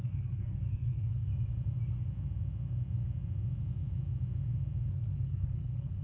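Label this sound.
oystercatcher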